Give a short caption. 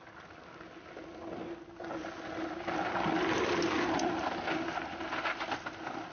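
Mountain bike rolling down a rough dirt trail: a rushing noise from the tyres, with clattering knocks over bumps.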